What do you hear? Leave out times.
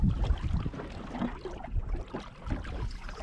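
Gusty wind buffeting the microphone and choppy lake water slapping against the hull of a fishing boat, in uneven surges.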